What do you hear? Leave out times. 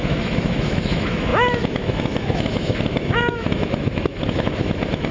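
Go-kart engine running hard around an indoor track, heard onboard as a dense, rattling drone.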